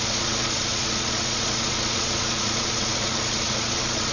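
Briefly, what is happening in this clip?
Homemade band sawmill cutting through a 13-inch oak log: its small single-cylinder gasoline engine runs steadily under load while the band blade saws through the wood with a strong, even hiss.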